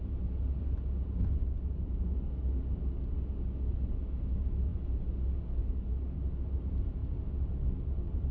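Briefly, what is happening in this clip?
Car driving along, a steady low rumble of road and engine noise on a snowy road.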